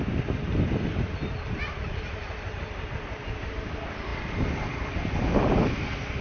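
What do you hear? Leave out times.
Roadside outdoor background noise.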